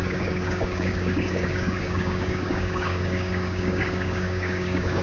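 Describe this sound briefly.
Small motorboat engine running at a steady speed, a constant hum, with water rushing and splashing past the hull.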